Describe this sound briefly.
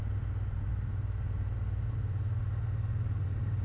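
Motorcycle engine running steadily while riding along at an even pace, its note holding fairly constant, with low road rumble underneath.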